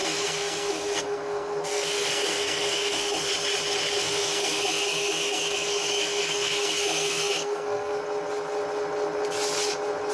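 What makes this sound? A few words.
lathe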